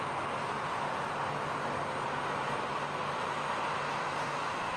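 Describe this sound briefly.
Twin jet engines of a taxiing Boeing 737 running at low power.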